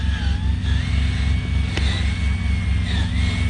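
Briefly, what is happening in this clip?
Radio-controlled model Cat excavator and truck at work: a steady, fast-pulsing low rumble under the whine of small electric motors and the hydraulic pump, its pitch gliding up and down as the machines move.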